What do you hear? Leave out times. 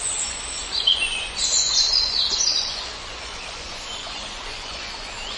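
Woodland ambience: a steady background hiss with small songbirds chirping and calling often, in short high notes that drop in pitch.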